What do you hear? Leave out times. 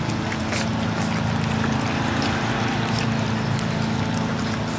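Litter of four-week-old English Shepherd puppies eating together from a pan, with scattered faint clicks and smacks, over a steady low hum.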